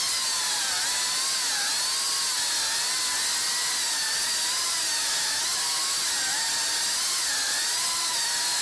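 FPV quadcopter's brushless motors and propellers whining, the pitch dipping and climbing again with each throttle change as it manoeuvres.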